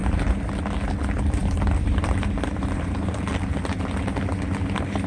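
Steady rain falling: a dense patter of small drop ticks over a low, steady rumble.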